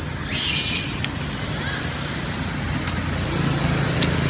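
A motor vehicle's engine running steadily, getting louder about three seconds in, with a few faint sharp clicks over it.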